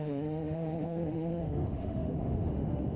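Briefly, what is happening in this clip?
Yamaha motocross bike's engine heard on board while racing, its pitch rising and falling over and over as the throttle is opened and closed through corners and gear changes.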